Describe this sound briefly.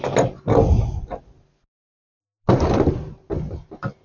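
Short scrapes and clunks of parts being handled, in several separate bursts with small ticks between.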